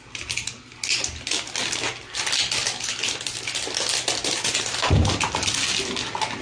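Crinkling and crackling of plastic wrap being picked and peeled off a toy surprise egg, in quick irregular crackles, with one low thump about five seconds in.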